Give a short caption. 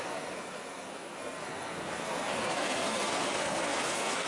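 Small waves washing against the concrete tetrapods of a breakwater.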